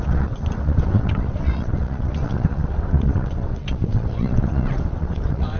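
Wind buffeting the microphone with a steady low rumble, under scattered sharp knocks of spades striking dry, stony soil and indistinct voices.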